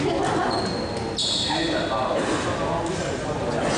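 Voices echoing in a large gymnasium during a stoppage in a basketball game, with a short high-pitched sound and a hiss about one and a half seconds in.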